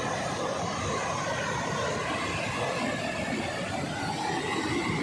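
Waterfall and fast-flowing pool water rushing steadily.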